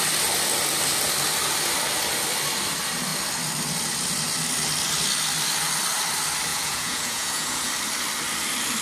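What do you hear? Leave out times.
Battery-powered toy train running steadily on plastic track: a continuous high whirring from its motor and wheels, growing louder and softer by turns.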